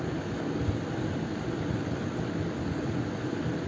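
Steady low background hum, the room noise of the recording, with no distinct events.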